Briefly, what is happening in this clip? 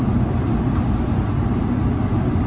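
Steady drone of a commercial kitchen exhaust hood fan running, with a low, even hum and no change in level; a few faint clicks sit on top.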